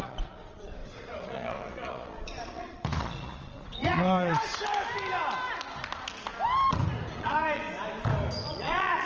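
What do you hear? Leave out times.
Indoor volleyball play in a gymnasium: sharp hits of the ball and players' footsteps on the hardwood floor, mixed with players' shouts and calls, all echoing in the large hall.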